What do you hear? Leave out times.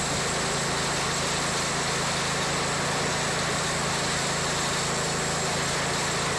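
A homebuilt bandsaw mill's 12 HP engine driving the band blade.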